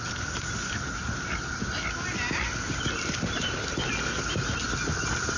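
Hoofbeats of a horse being ridden at a trot on a sand arena: dull thuds about twice a second, plainer in the second half.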